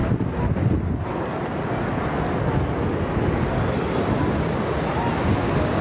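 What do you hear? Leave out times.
Steady vehicle noise: a loud, even rumble with no clear pitch.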